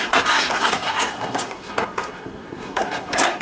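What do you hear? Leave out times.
Thin stamped-metal motherboard I/O shield being pushed into the rear opening of a steel PC case, its edges clicking and rattling against the case metal in several clusters of sharp metallic clicks as it is pressed in corner by corner to snap it into place.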